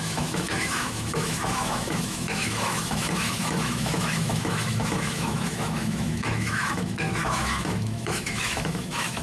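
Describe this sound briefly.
Wooden spatula stirring and scraping a thick spice paste around a non-stick kadai while it sizzles in mustard oil. This is the masala being fried down (kosha) until the oil separates. The scrapes come irregularly over the sizzle.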